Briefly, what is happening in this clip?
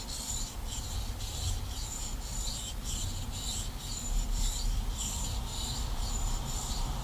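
Steel knife blade being stroked back and forth across a whetstone.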